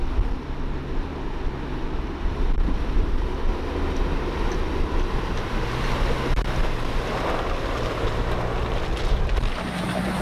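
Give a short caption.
Four-wheel-drive vehicles fording a river: engines running under load, their pitch rising and falling, with water surging and splashing around the wheels.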